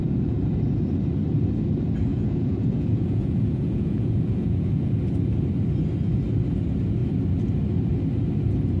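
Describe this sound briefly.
Steady low drone inside the passenger cabin of a Ryanair Boeing 737 descending on approach: jet engine and airflow noise.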